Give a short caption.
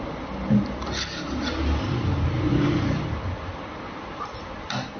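Eating at a table: a spoon and fork clink on a plate a few times, with chewing, over steady room hiss.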